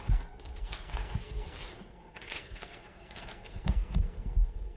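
Desk handling noises: short paper-like rustles, and dull thumps, one about a third of a second in and three close together about four seconds in.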